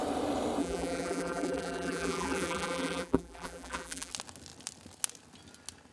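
Handheld propane torch hissing steadily as it lights kindling and split wood in the firebox, cutting off about two and a half seconds in. Then the young fire crackles and pops, with two sharp metallic knocks near the end.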